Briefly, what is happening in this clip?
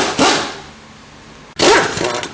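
Pneumatic impact wrench on the wheel bolts of a VW Golf GTI, run in short bursts.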